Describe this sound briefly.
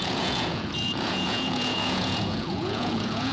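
A parade of many motorcycles and scooters riding past, engines running and revving up and down.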